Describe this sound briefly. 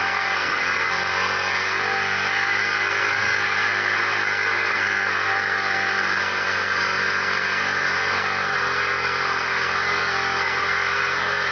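Small single-cylinder motorbike engine running steadily while the bike is ridden.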